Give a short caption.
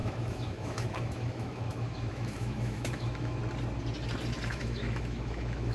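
Knife cutting the hands of bananas off a fresh bunch's stalk: scattered crisp snaps and squishy cuts as the fruit is handled, over a steady low hum.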